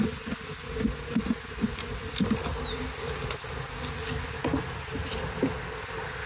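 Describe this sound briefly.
Honeybees buzzing around an open hive, a steady hum, with several sharp clicks and knocks over it.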